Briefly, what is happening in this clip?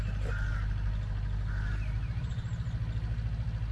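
Outdoor ambience: a steady low rumble.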